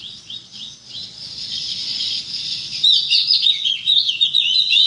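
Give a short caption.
Small birds chirping and twittering in quick, repeated phrases, coming in bouts with short pauses between them.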